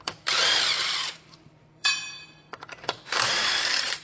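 Cordless power tool spinning lug nuts off a wheel hub, in two bursts of just under a second each. Between them comes a single metallic clink that rings out.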